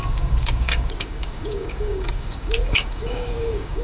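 A few sharp metallic clicks as a 10mm spanner frees a bolt and the bolt is handled, the loudest about a second in and again near three seconds. From about one and a half seconds on, a pigeon coos repeatedly in the background.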